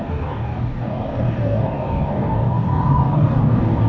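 Vekoma junior roller coaster train running along its steel track and passing overhead: a rumble that grows louder as it nears, with a high wavering tone from about two seconds in.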